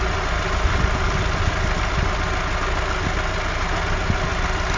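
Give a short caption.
Tractor diesel engine labouring in first gear under heavy load, pulling an overloaded trolley stuck in soft sand.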